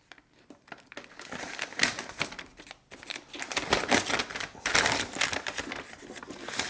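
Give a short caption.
Brown kraft paper wrapping crinkling and rustling as a paper-wrapped box is handled, with quick clicky handling sounds.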